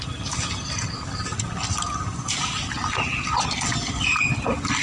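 Wet squelching and small splashes as a hand squeezes and kneads pounded andrographis leaves in water in a clay mortar, wringing out the bitter green juice. A short high whine comes near the end.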